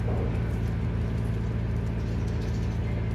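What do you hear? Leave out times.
A steady low mechanical hum runs throughout. Over it, faint scattered patter and small clicks come from puppies eating off the ground.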